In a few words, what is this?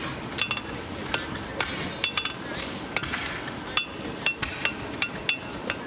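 hammer on anvil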